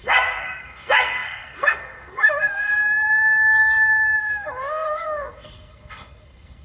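Coyote giving two sharp barks and a shorter yelp, then one long howl held at a steady pitch that dips and wavers before it ends, about five and a half seconds in.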